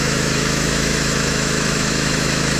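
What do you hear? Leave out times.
Toro GrandStand MultiForce stand-on machine's engine running steadily, heard close up from on board, as it pushes snow with its front plow blade.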